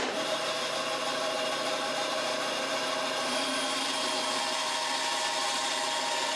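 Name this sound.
bandsaw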